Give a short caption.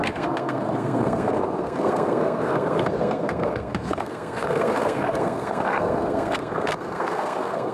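Skateboard wheels rolling over rough asphalt, a steady gritty rumble. Several sharp clacks of the board cut through it.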